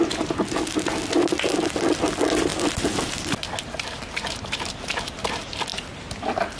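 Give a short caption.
Rustling and scraping of banana leaves and dry leaf litter being handled, thick with quick clicks.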